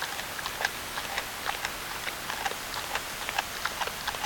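Labrador retriever chewing a whole raw fish: faint, irregular crunches and clicks of teeth on the fish, several a second.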